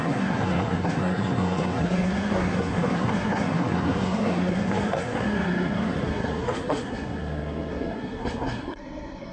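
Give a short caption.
CrossCountry Voyager diesel multiple unit running along the platform, its underfloor diesel engines droning steadily, with wheels clicking over rail joints as it passes.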